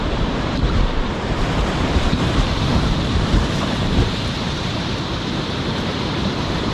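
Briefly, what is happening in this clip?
Colorado River whitewater rushing and splashing around a kayak as it runs a rapid, a steady loud wash of water with wind buffeting the action camera's microphone.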